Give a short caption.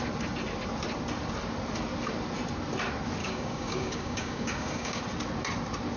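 Scattered small clicks and taps of wiring and plastic connectors being handled on an air conditioner's inverter circuit board.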